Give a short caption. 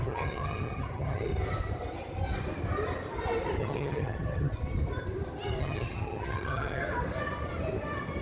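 Several children's voices calling and shouting as they play.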